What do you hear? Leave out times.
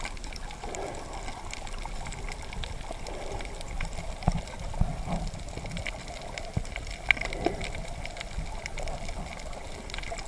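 Underwater sound of a shallow coral reef heard through an action camera's waterproof housing: a steady hiss with many scattered faint clicks and occasional muffled swishes of water.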